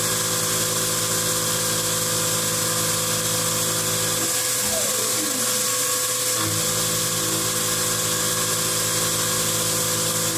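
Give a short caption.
1989 Kitamura Mycenter 1 CNC vertical machining center running a milling cut with coolant spraying: a steady high hiss and a steady whine.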